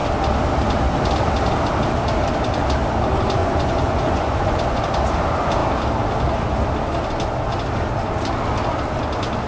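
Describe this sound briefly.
City bus running, heard from inside the passenger cabin.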